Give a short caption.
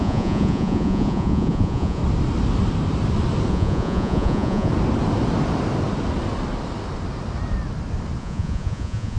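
Heavy ocean surf breaking and its whitewash rushing up the sand in a big swell.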